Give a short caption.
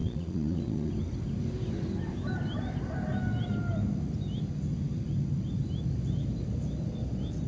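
Rural rice-paddy ambience: domestic fowl calling a few times, over many short high chirps that keep repeating and a steady low rumble.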